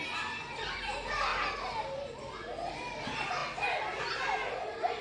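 A group of young children shouting and calling out at play, many voices overlapping.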